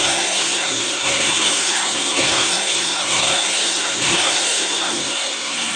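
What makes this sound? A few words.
motorcycle exhaust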